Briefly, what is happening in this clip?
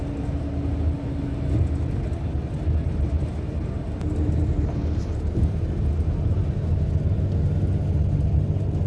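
Steady low rumble of a moving road vehicle heard from inside the cabin: engine and road noise, with a few short faint hums.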